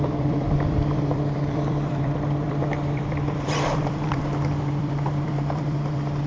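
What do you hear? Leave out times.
Garaventa fixed-grip chairlift in motion, heard from a riding chair.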